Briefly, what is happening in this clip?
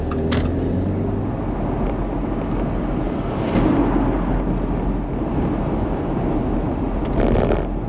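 Jeep being driven, heard from inside the cabin: steady engine and tyre-on-road noise.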